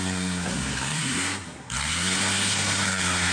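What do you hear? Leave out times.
Off-road vehicle engine revving hard under load.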